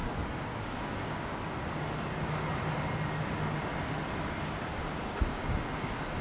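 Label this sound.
jet engine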